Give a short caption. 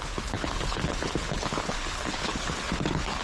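Steady rain falling, with many sharp close drop ticks over an even hiss.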